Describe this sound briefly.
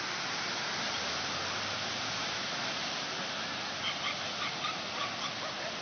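Surf breaking on a sandy beach, a steady rushing wash of waves.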